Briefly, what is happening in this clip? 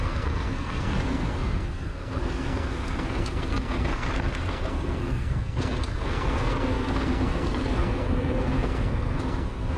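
Wind buffeting an action-camera microphone during a fast downhill mountain-bike descent on a dirt and gravel trail. Tyres run over the loose surface, and the GT Fury downhill bike knocks and clatters over bumps.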